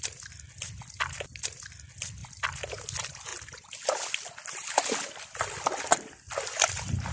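Footsteps squelching through wet mud and splashing in shallow muddy water: a run of irregular wet sucks and splashes over a low rumble.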